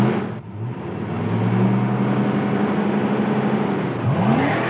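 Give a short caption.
A few car-door clunks.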